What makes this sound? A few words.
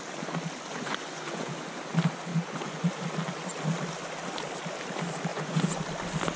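creek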